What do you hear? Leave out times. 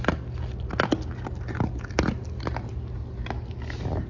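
Basenji eating dry kibble off a silicone slow feeder mat.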